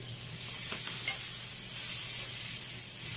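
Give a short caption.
Butter sizzling as it melts on a hot tawa griddle.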